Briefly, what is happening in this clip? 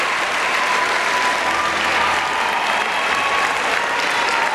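A large audience applauding steadily, with a few voices calling out over the clapping.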